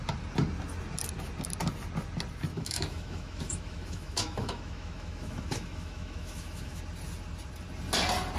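Cordless drill-driver backing rusted screws out of an RV refrigerator's outside vent cover, with scattered clicks and knocks of the bit and screws. Near the end comes a louder scraping rustle as the plastic vent panel comes off.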